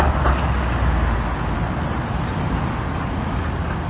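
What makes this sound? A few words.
car engine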